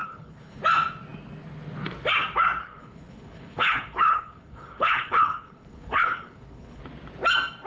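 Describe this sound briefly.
A dog barking over and over.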